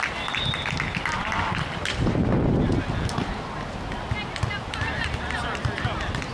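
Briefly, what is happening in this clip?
Volleyball players on a sand court shouting and calling to one another, with sharp slaps of the ball being hit during play.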